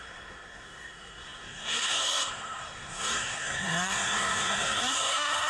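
Snowmobile engine, a 2004 Sno Pro race sled with a modified 800 two-stroke, running steadily at low revs. About one and a half seconds in it revs hard, blips a couple of times, then holds high revs before dropping near the end.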